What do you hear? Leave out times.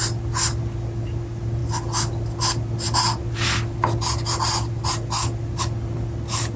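Pencil drawing on paper, faint: many short scratching strokes.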